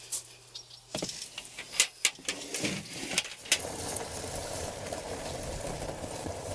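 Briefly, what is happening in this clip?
Galvanized metal tub set down in the bed of a Gator utility vehicle with a few sharp metal knocks.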